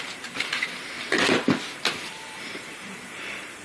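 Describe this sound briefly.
Paper wrapping inside a shoebox being crinkled and rustled by hand in repeated bursts as a sneaker is pulled out.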